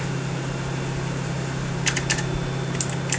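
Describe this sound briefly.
Apple II keyboard being typed on.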